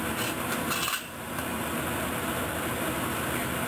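A few metal clinks in the first second or so as a stainless slotted spoon is set down on a metal pot lid, over a steady background noise.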